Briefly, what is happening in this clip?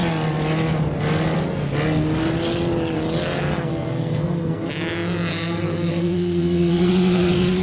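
Dirt-track autocross cars racing, engines revving hard, the pitch climbing and dropping again and again through gear changes.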